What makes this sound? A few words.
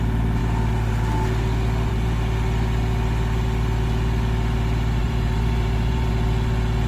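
tractor engine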